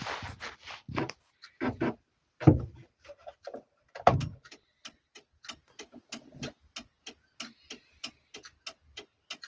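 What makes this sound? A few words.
bird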